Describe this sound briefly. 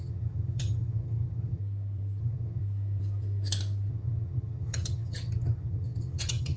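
Metal spoon scraping and scooping firm ice cream out of a tub.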